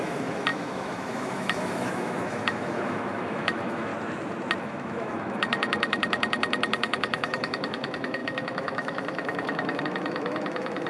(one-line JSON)
{"title": "Amsterdam, Nederlands - Red light", "date": "2019-03-28 11:00:00", "description": "The sound of a red light into a dense traffic, tramways breaking through and planes from the Schiphol airport.", "latitude": "52.37", "longitude": "4.89", "altitude": "3", "timezone": "Europe/Amsterdam"}